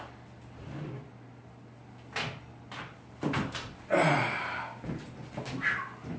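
A heavy old pressed-wood end table being handled and carried: separate wooden knocks about two and three seconds in, then a louder thump with a short scrape about three and a half seconds in, and a lighter knock near the end.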